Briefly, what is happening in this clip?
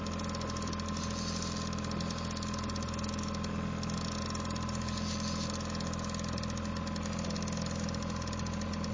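Outboard boat motor idling steadily, a low even hum with a thin steady whine over it.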